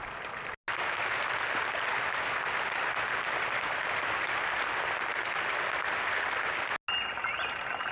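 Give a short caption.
Night ambience recorded by a trail camera's microphone: a steady, dense chorus of distant calling frogs with faint ticks, in several short clips cut together.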